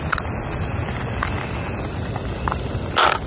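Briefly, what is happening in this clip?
Several sharp plastic clicks as a red flip-top spice shaker is snapped shut and pressed back into its plastic spice box.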